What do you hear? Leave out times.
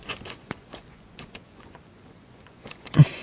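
Small plastic model-kit parts being handled and pressed together by hand: faint scattered clicks and rustles.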